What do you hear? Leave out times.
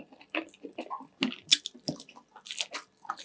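Close-miked mouth sounds of a person eating sweet and sour chicken with rice.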